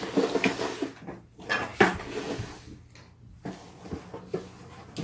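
Small dog moving on a wooden floor while dragging a plush and rope toy fixed to its harness: claws clicking and the toy scuffing, with irregular knocks. The loudest knock comes about two seconds in, and only scattered taps follow.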